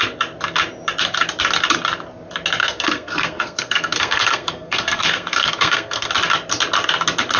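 Typing on a Motospeed GK82 tenkeyless mechanical keyboard with brown switches: a fast, dense run of keystrokes, with a short pause about two seconds in.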